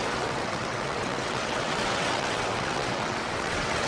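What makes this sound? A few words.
sea waves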